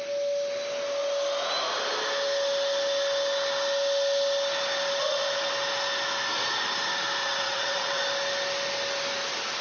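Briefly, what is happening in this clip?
Electric drywall sander with a hose to a dust-extraction vacuum, running steadily with a constant whine over a rushing hiss, used for dust-free sanding of a finish coat on a wall.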